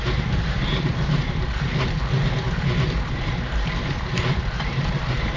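Steady low rumble of wind and road noise on the microphone of a road bike climbing a steep grade, with a few faint ticks over it.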